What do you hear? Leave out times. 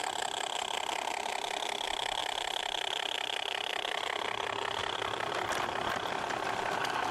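Radio-controlled 16mm-scale model Fowler diesel locomotive and its train of skips running past close by.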